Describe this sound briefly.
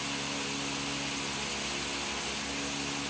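Steady hiss with a faint low hum, the background noise of a home recording with nobody speaking.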